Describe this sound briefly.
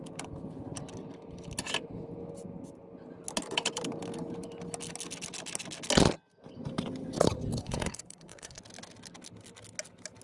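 Hand tools working on a car engine: metal clinking, scraping and scattered clicks as the water pump's bolts are loosened.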